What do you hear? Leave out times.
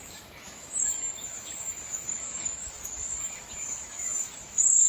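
A flock of cedar waxwings giving their very high, thin trilled calls almost without pause, with several louder calls standing out now and then.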